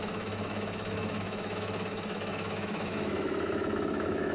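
Mill-drill running a somewhat blunt cutter head across the cast-iron face of a Mazda rotary engine end plate: a steady machine hum with cutting noise, growing louder about three seconds in.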